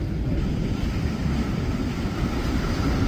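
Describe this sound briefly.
Triple outboard engines of a passing Cruiser Yachts cruiser running at cruising speed, a steady low drone mixed with the rush of its wake and surf. Wind is buffeting the microphone.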